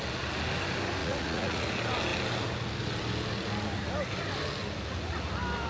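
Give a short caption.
Several demolition-derby stock cars' engines running and revving together, a loud, continuous din that rises and falls in pitch, with crowd voices mixed in.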